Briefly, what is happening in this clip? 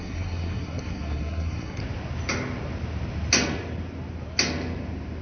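Construction-site machinery.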